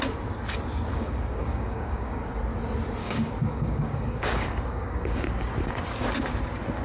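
Mother cat licking and cleaning her newborn kitten: soft, scattered rustles and small wet clicks against blanket and straw, a little louder about halfway through and near the end. A steady high-pitched drone runs underneath.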